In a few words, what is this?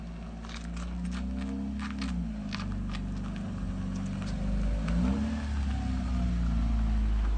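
car engine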